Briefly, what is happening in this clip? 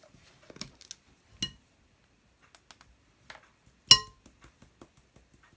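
Kitchen utensils clinking against a ceramic mixing bowl while dry ingredients are sifted: a few sharp clinks.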